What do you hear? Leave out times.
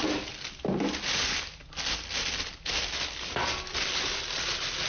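Cardboard box being opened and plastic packaging crinkling as a new oil pump is unwrapped: irregular rustling with several sharper crackles.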